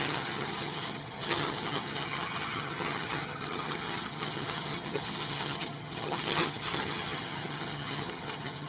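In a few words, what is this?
wind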